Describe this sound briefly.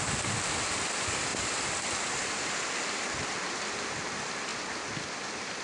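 Heavy monsoon rain pouring steadily onto dense bamboo and tree foliage, a continuous hiss of drops.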